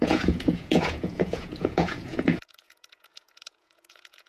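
Hand mixing oiled, spiced raw chicken wings in a glass bowl: irregular wet squelches and slaps of meat, with knocks against the glass. It stops about halfway through, leaving near silence.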